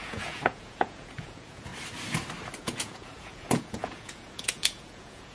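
Paper rustling as textbook pages are turned and pressed flat, with a scatter of light clicks and taps as a pen is picked up from among other pens and handled on the desk.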